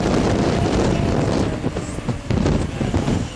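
Wind buffeting the microphone, a heavy low rumble with a vehicle running underneath it. It eases off about halfway through.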